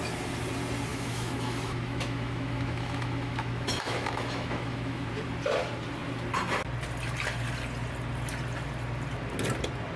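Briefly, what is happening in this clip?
Steady hum of cafe equipment.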